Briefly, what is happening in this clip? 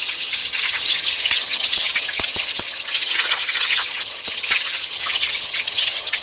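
Water spraying steadily from a garden hose onto a horse's legs and splashing onto wet, muddy ground: an even hiss.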